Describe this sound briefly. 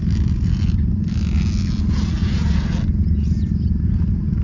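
Steady low rumble of wind buffeting the tent and the microphone.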